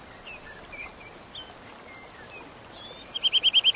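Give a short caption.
Birds calling over a steady rush of flowing river water.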